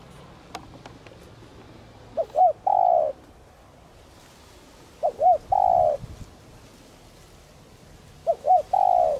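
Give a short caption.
Spotted dove cooing in the pure 'đồng' voice.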